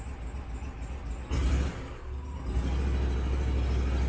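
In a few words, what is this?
ATV engine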